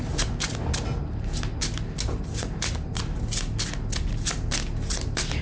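A deck of tarot cards being shuffled by hand: a quick, irregular run of light card clicks and flicks, about four or five a second.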